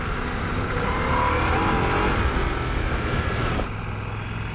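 Ducati Multistrada V4 Rally's V4 engine running under way on a gravel track, its pitch rising and falling a little around one and a half seconds in, then easing slightly about three and a half seconds in.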